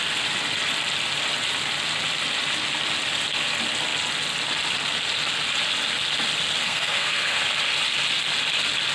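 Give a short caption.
Masala-coated fish steaks shallow-frying in oil in a nonstick pan.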